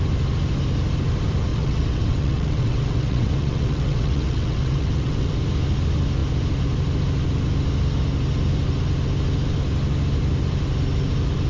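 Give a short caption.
Helicopter in flight: steady engine and rotor noise, a low drone with a hiss over it, unchanging throughout.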